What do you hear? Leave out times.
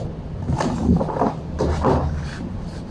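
Books being handled: picture books picked up from a pile, shuffled and set down on a wooden bookshelf, giving irregular knocks, taps and rubbing of covers.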